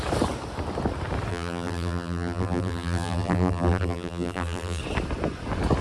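Wind buffeting the microphone on a moving motorbike, over the low rumble of the bike and road.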